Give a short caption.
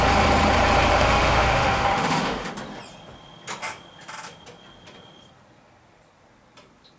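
Ford pickup's diesel engine running steadily as the truck backs in, growing louder as it nears.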